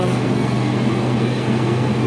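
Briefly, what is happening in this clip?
Steady low engine hum from a passenger train standing at the platform.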